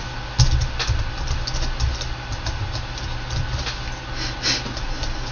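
Typing on a computer keyboard: a quick, irregular run of key clicks starting about half a second in, over a steady low hum.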